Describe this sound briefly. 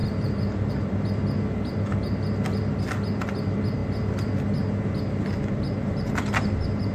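Pet canaries pecking and hopping on newspaper in a wire cage, with a few sharp taps.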